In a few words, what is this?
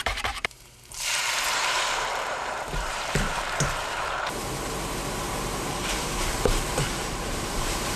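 frying eggs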